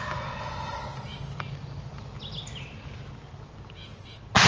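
A wild turkey gobbler's gobble trails off at the start, with small songbirds chirping. About four and a half seconds in, a single loud shotgun blast goes off and echoes away.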